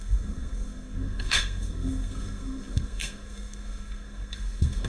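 Three sharp clicks of small hard parts being handled during phone repair, the loudest about one and a half seconds in, over a steady low hum.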